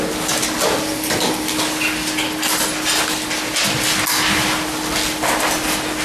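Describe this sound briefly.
Classroom room noise during silent desk work: scattered small clicks and knocks of desks, chairs and paper handling, over a steady hum.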